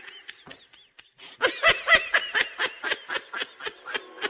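A person laughing in a rapid run of short high-pitched pulses. The laugh is faint at first, then louder at about four pulses a second from about one and a half seconds in.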